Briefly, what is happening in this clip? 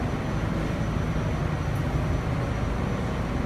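A Pullman Standard R46 subway train standing in the station with its doors open, its equipment giving a steady hum.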